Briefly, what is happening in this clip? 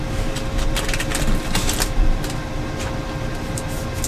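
Paper trading cards being handled by hand.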